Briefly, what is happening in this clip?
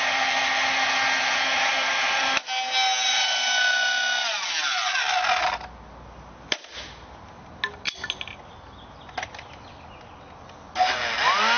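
Dirt Devil handheld vacuum's electric motor running with a steady whine while it is hit with a hammer, its plastic housing cracking under the blows.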